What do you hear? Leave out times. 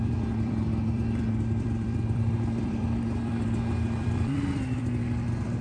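Snowmobile engine running at a steady cruising speed.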